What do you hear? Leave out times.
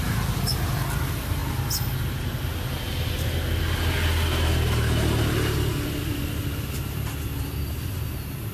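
Low engine rumble of passing motor vehicles.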